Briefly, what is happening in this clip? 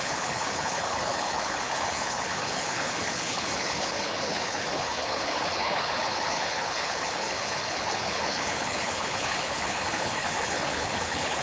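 Freight train of open wagons, hauled by two electric locomotives, running past at speed: a loud, steady noise of wheels and wagons on the track.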